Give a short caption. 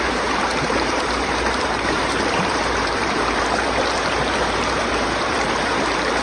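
River water rushing over boulders in shallow rapids: a steady, even rush of flowing water.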